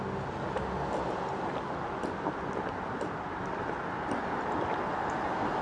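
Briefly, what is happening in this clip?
Drinking green tea from a glass pitcher: faint swallows over a steady background rumble.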